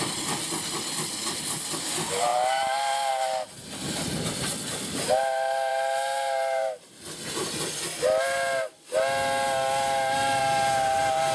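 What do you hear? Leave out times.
Flagg Coal Co. #75 steam locomotive working toward the listener.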